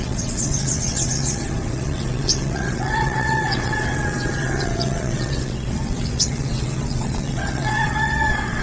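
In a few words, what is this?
rooster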